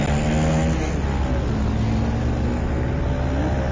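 A motor vehicle engine runs on the move over a heavy low rumble. Its pitch drops about a second in and climbs again near the end.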